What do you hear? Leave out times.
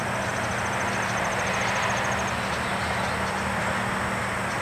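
Outdoor background of steady hiss and low hum.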